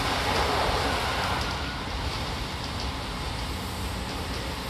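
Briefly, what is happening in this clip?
Running noise inside an Odakyu 5000 series electric commuter train at speed.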